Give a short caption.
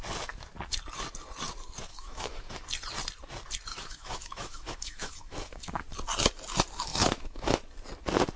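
Close-miked biting and chewing of carbonated ice sticks coated in green powder: a dense, loud run of crisp crunches and crackles.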